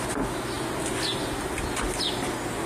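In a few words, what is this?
bird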